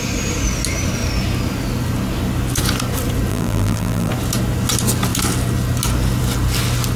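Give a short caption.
Scattered light plastic clicks and taps, about ten irregular ones, from tweezers and gloved fingers handling the small mouse feet (skates) as they are fitted, over a steady low hum.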